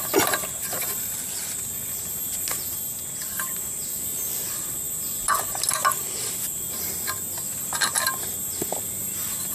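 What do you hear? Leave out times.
Petrol brush cutter engine running fast with a tiller attachment churning soil, its pitch wavering slightly.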